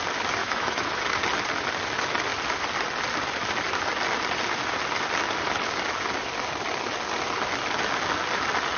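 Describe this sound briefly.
Steady rain falling in a forest, an even hiss with no breaks.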